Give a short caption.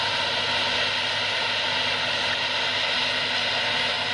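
John Deere 8345R tractor's diesel engine running steadily under load while pulling a disc cultivator through stubble, together with the noise of the discs working the soil.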